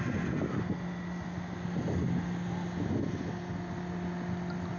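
Steady hum of traffic on a snow-covered highway, with gusts of wind on the microphone in the first three or four seconds.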